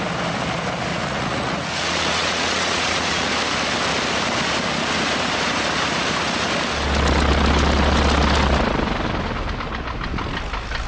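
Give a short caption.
T6 Harvard's nine-cylinder Pratt & Whitney Wasp radial engine and propeller running steadily at low power.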